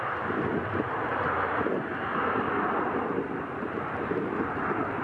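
Steady noise of jet airliner engines, even throughout with no distinct whine.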